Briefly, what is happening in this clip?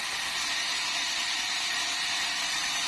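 Vertical band sawmill running steadily, its band blade sawing through meranti timber as the log and slab are fed through: a steady, even mechanical noise that does not let up.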